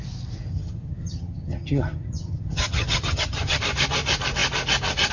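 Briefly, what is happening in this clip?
Hand saw cutting through a bougainvillea branch in several spells of quick back-and-forth strokes, with short pauses between spells.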